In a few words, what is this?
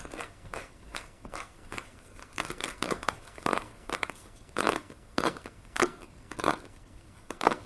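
hairbrush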